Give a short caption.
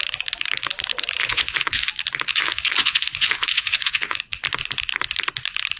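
Fast continuous typing on a Vega mechanical keyboard with stock SWK Neon switches, a polycarbonate plate, no foam and GMK keycaps: a dense stream of key clacks.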